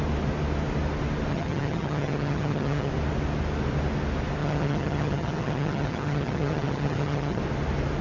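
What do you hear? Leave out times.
Electric fan running steadily: an even rush of moving air over a low, constant motor hum.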